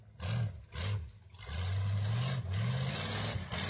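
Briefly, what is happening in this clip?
Modified off-road trucks' engines running and revving hard.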